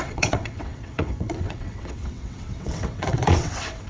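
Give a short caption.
Plastic retaining clips of a 2014 Chevrolet Corvette door panel popping and knocking as the panel is pried away from the door with a plastic panel popper. An irregular string of sharp clicks and knocks.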